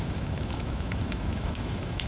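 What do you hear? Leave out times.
Burning log and brush pile crackling.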